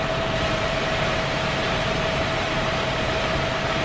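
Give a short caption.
Helicopter cabin noise in level flight: the turbine engine and rotors running loud and steady, with a constant high whine over a dense rush of noise.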